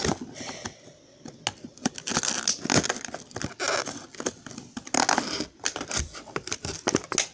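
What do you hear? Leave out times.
Clear rigid plastic toy packaging crackling and snapping as it is worked open, in irregular sharp crackles.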